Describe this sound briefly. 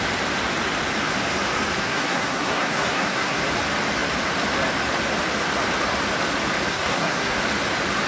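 Steady rushing of a tall mountain waterfall, about 90 metres of falling water.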